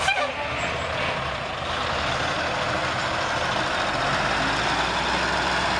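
Diesel engine of a Ford L9000 dump truck, a Cummins LTA10 inline-six, running steadily, with a short falling squeal just after the start.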